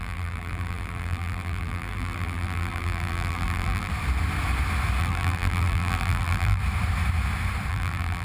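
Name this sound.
motorcycle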